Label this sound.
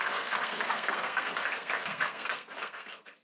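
applause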